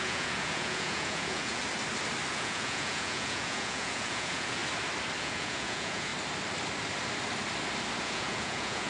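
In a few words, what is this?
rain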